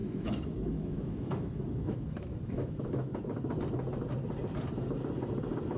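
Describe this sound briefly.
Roller coaster train running along its track, heard from on board: a steady rumble with frequent clacks and clicks from the wheels and track.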